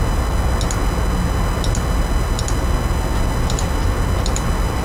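Computer mouse button clicking, faint, six times at roughly one-second intervals, each click a quick double tick of press and release, over a low steady room hum.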